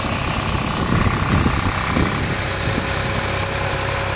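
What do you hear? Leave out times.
Audi A6 3.0 TFSI (CAJA) supercharged V6 starting from cold.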